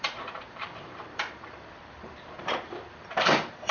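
Hands working bolts and nylock nuts on a plastic (HDPE) skid plate: a few faint small clicks of hardware, then near the end a short scrape and a sharp knock against the plate.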